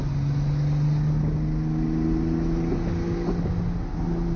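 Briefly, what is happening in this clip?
1978 Datsun 280Z's straight-six engine and exhaust on the move.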